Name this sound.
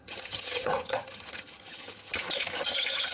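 immersion blender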